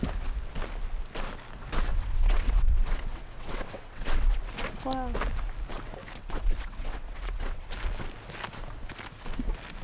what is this
Soundscapes > Nature
Walking to the meadow at Silver Salmon Creek, Alaska. Some handling noise at beginning and end.
Birdsong, Meadow